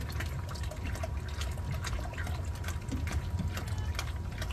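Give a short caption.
Water poured from a plastic gallon jug into a hydroponic reservoir tote, splashing onto the nutrient solution as the reservoir is topped up with fresh water.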